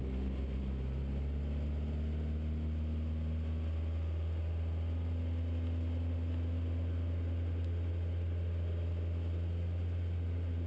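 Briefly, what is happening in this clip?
Formula Basic single-seater race car engine heard from onboard at speed, holding a steady high note for most of the time.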